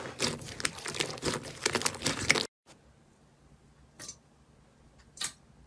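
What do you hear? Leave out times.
Hands squishing slime: dense crackling as blue slime is kneaded into fake snow.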